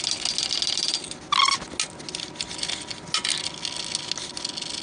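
Rapid metallic clicking and rattling as the motorcycle's pillion peg bracket is unbolted and worked loose from the frame, in two spells with a sharp knock between them.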